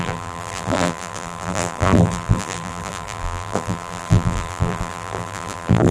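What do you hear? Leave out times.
Plywood panels being handled and set in place: irregular knocks and thuds of wood on wood, with a few longer scraping sounds.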